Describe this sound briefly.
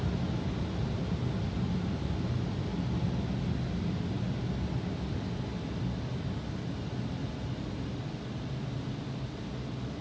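Automatic rollover car wash gantry working over the car, heard from inside the cabin.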